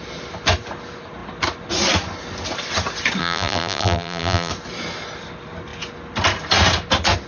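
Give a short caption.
Paper being handled and cut on a sliding paper trimmer: rustling and sliding of cardstock, with scattered clicks and a few sharp clacks of the cutting arm.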